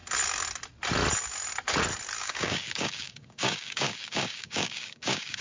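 Recoil pull-starter of a Troy-Bilt string trimmer yanked several times: three hard pulls, then quicker, shorter strokes, with the engine never firing. It will not start even with starting fluid in the air intake, which the owner takes as a sign of blocked carburettor passages.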